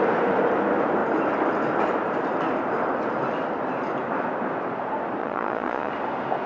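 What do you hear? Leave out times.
TTC articulated streetcar (ALRV) rolling through an intersection: steel wheels rumble on the rails.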